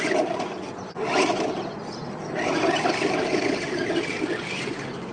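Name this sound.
RC car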